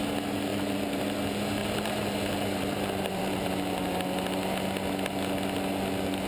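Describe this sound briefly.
Snowmobile engine running steadily at trail speed over a constant rush of track and wind noise.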